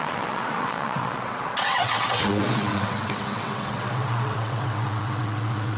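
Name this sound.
car engine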